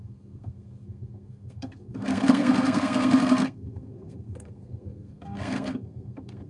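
Electric domestic sewing machine stitching through layered felt in short runs: a burst of rapid needle strokes lasting about a second and a half, starting around two and a half seconds in, then a shorter, quieter run about five and a half seconds in. Between the runs there are only small clicks as the fabric is shifted.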